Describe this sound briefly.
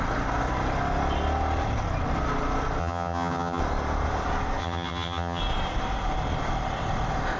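Yamaha sport motorcycle heard from the rider's camera: the engine runs steadily under a heavy low rumble of wind and road noise.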